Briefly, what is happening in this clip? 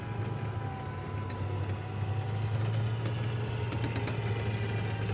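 Assault Amphibious Vehicles (AAV7) driving past on their tracks: a deep, steady diesel engine drone with track noise, swelling and shifting in pitch as the vehicles go by.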